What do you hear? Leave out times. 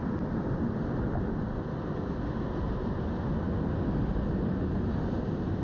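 Cars of a manifest freight train rolling along the rails with a steady rumble of steel wheels.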